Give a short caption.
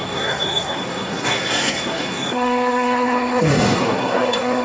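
Car assembly-line factory noise.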